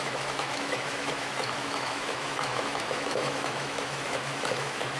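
Fully automatic horizontal labeling machine running: a steady whir with many irregular light clicks as the tubes knock along the roller conveyor under the labeling belt.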